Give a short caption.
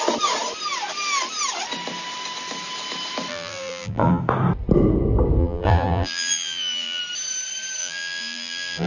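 Woodworking tool sounds in several cut-together takes.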